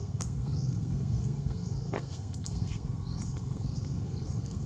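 A bird repeating short rising chirps, roughly every half second, over a steady low rumble, with one sharp click about two seconds in.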